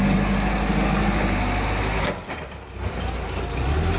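Hyster 3.00 forklift engine running steadily as the truck drives off carrying a load on its forks; the sound dips briefly a little past halfway.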